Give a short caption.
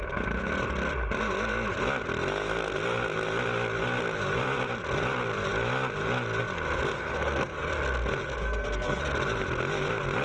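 2017 Honda CRF450R's single-cylinder four-stroke engine under hard riding, revving up and dropping back again and again as the rider accelerates, shifts and rolls off around a dirt track.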